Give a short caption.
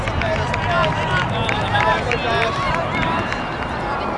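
Several voices shouting and calling across a youth soccer match, overlapping one another.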